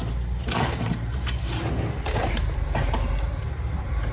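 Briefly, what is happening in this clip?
Metal clinks and knocks of a manure spreader's webbing chain links being handled and hooked together by hand, scattered and irregular over a steady low hum.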